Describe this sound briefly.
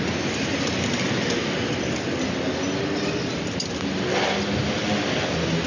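Coins clinking and clicking as they are dropped one at a time into the coin slot of a ticket vending machine, over a steady hum of background noise.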